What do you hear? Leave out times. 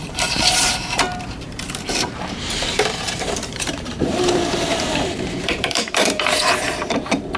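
Racquet stringing machine at work: the electric tension head's motor whirs briefly a few times as it pulls a string to tension.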